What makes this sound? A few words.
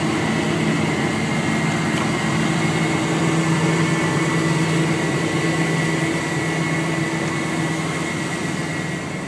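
machine hum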